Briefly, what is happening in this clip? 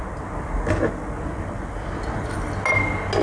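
Laboratory glassware being handled: a glass beaker and a water jug clinking and knocking, in small clusters of sharp clinks, a few of them ringing briefly.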